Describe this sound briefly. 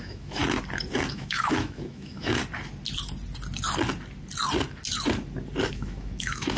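A person chewing mouthfuls of ice chips.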